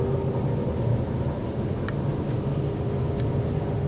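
Schindler hydraulic elevator running steadily as the car descends: a low, even hum with a faint steady tone over it, and a light click about two seconds in.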